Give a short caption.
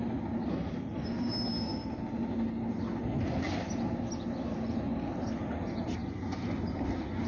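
Distant garbage truck with an automated side loader running steadily, a low engine and hydraulic hum with a held tone.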